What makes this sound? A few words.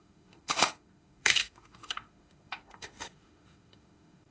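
knife chopping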